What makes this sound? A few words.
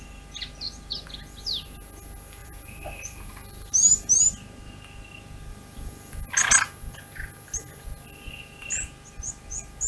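birds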